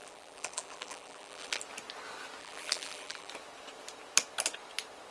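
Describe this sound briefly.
Scattered small clicks and ticks of a metal pick and fingertips prying at parts inside an opened iPad 2's aluminium housing.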